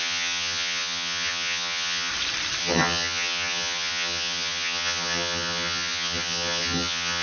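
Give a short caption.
Beef roast searing in hot grease in a skillet.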